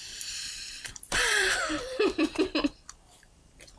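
A girl's sudden cry about a second in, sliding down in pitch, followed by a quick run of laughter.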